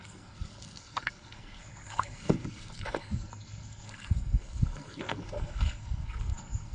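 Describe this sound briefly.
Paddles dipping and pulling through river water from an open canoe, with scattered sharp knocks and splashes.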